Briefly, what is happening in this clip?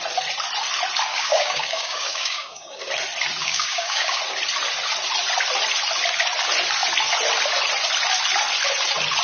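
Water from a homemade PVC fountain nozzle, pumped by a 775 motor, splashing onto a pond surface.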